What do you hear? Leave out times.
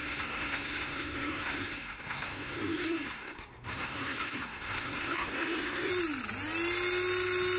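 Small electric food chopper's motor running in pulses, chopping peeled garlic cloves into a paste.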